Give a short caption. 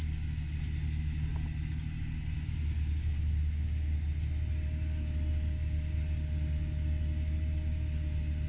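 John Deere tractor engine running steadily, heard from inside the cab while towing a grain cart.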